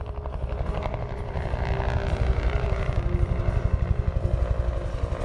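Bell UH-1 Huey helicopter flying past, its two-bladed main rotor beating in a rapid, even pulse over a loud low rumble.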